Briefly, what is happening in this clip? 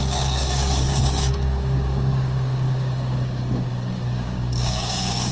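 A boat's outboard engine running steadily, with a big-game fishing reel whirring in three stretches.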